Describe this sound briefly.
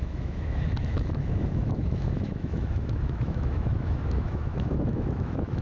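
Wind rumbling on the microphone of a handlebar-mounted action camera as a bicycle rides along, with city traffic in the background.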